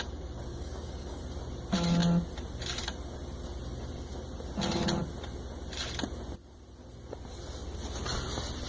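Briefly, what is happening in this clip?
Automated photogrammetry rig cycling through its shots.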